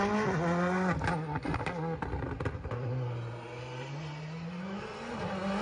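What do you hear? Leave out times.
Rally cars driven flat out on a tarmac stage, each engine note rising through the gears again and again and dropping back at every shift.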